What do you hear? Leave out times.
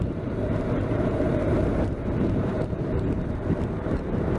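Steady wind and road noise from riding a motorcycle, with the engine running underneath at an even pace.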